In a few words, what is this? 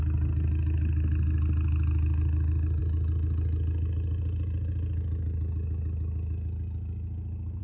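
car engine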